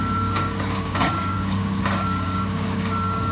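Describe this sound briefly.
Caterpillar hydraulic excavator's diesel engine running steadily as the machine tracks off the back of a lowboy trailer.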